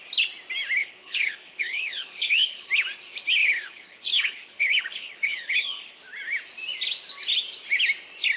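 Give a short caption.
Small songbirds chirping in a dense, continuous stream of short downward-sweeping chirps.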